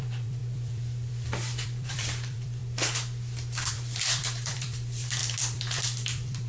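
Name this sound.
plastic wrapper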